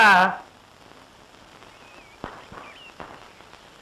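A man's shouted line breaks off about half a second in. Then a faint hiss with a few thin, faint bird chirps and two soft clicks.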